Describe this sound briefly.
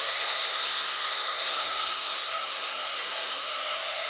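Hitachi G10SB4 angle grinder (100 V, 720 W) running free with no load.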